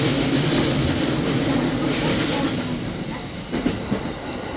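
Running noise heard inside a JR East E231-series commuter train car moving at speed: a loud, steady rumble of wheels on rail that eases a little after about three seconds, with a few sharp rail-joint clicks near the end.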